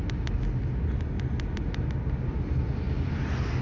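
Steady low rumble of a car's engine and tyres heard from inside the cabin while driving at road speed, with faint light clicks and a brief swell of hiss near the end.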